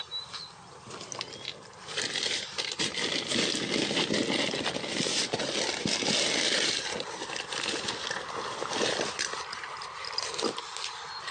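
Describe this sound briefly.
Wind gusting and buffeting on the microphone, with rustling.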